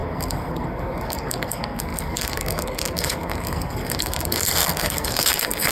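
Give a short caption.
Foil wrapper of a Pokémon booster pack being torn open and crinkled by hand.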